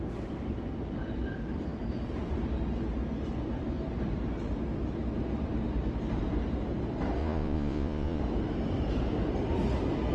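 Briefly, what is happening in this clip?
New York City subway train of the R142 family running through the station and slowing: a loud rumble with clacks over the rail joints.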